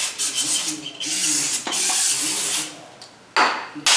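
Compressed air hissing in several bursts as it blows out a Stihl 041 chainsaw crankcase and its freshly seated crank bearing. The last two bursts, near the end, are short and much louder.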